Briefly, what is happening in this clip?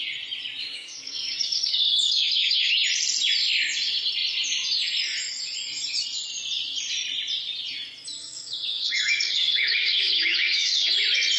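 Birdsong soundtrack.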